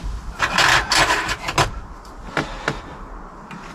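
Clicks, knocks and brief scraping as a dog gate and its stick-on hinge are handled and held up against a motorhome door frame to find the hinge position. The busiest handling comes in the first two seconds, then a few lone clicks.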